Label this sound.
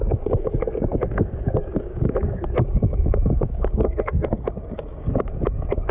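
water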